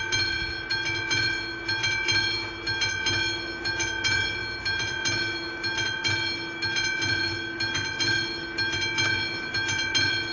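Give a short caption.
Classic electric bell of an AŽD 71 level-crossing signal ringing continuously with rapid, even strokes and a steady metallic tone: the crossing is warning of an approaching train.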